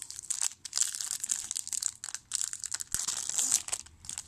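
Plastic wrapper of a trading card pack crinkling and tearing as hands rip it open, a dense run of fast crackles with one sharp snap about three seconds in.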